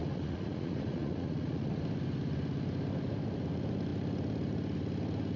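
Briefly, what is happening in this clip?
A 20-year-old Harley-Davidson Softail Standard's V-twin engine running steadily as the motorcycle rides along the road, heard from on the bike.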